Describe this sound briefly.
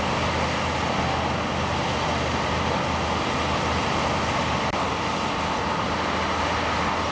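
New Holland TX36 combine harvester running steadily under load while cutting and threshing wheat. Its engine and threshing machinery make a constant, dense mechanical drone with a few faint steady whines through it.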